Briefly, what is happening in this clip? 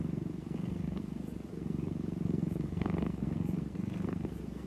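Domestic cat purring steadily close to the microphone, the purr rising and falling with each breath.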